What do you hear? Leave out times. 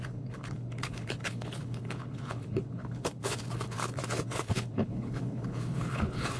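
Plastic packaging being opened by hand: irregular crinkling with scattered sharp crackles and snaps.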